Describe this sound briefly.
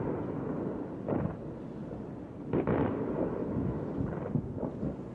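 Fireworks shells bursting.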